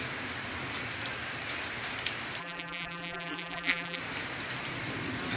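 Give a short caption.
Steady rain falling on a street and roofs.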